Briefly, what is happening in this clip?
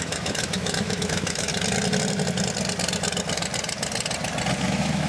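Shelby AC Cobra's V8 running through its side exhaust pipes as the car idles and is driven off and back.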